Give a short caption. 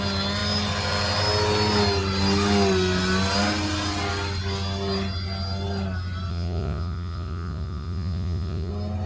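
Electric motor and propeller of a Future Model Edge 540T 38-inch foam 3D RC plane buzzing.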